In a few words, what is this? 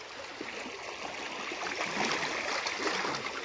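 waves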